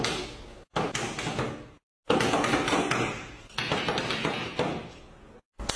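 A series of about five sudden hits or knocks, each dying away over a second or so, broken by short abrupt silences.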